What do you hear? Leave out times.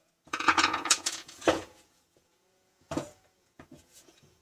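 Screwdrivers and the angle grinder's housing being handled during disassembly.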